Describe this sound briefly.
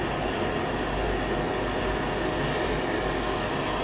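Two gas torches burning with a steady roar, one melting gold in a melt dish and the other heating the ingot mold.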